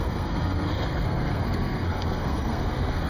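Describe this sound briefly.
Steady road traffic noise from passing cars, a low, even rumble with no single vehicle standing out.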